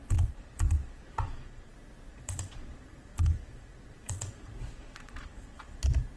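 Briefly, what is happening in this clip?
Computer keyboard keys and mouse buttons clicking irregularly: a dozen or so short clicks, some with a soft thump and some in quick pairs.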